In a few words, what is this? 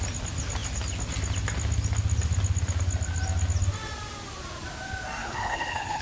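chicken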